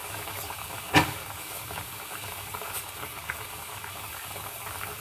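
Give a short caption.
Chicken broth boiling hard in a pot, a steady bubbling hiss.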